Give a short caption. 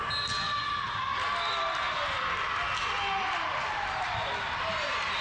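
Busy sports-hall din: many voices talking and calling, with balls bouncing on the hardwood courts, all echoing in the big hall. Now and then short high-pitched tones cut through.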